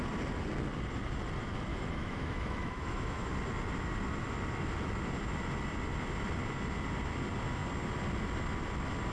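Loud, steady wind rush on a helmet-mounted camera at about 190 km/h. Beneath it, the Yamaha Ténéré 700's crossplane parallel-twin engine is running hard near top speed.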